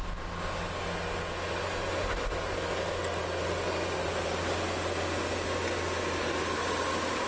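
Bobcat S650 skid-steer loader's diesel engine running steadily under load as it pushes heavy wet snow with a 120-inch Vernig low-profile snow pusher.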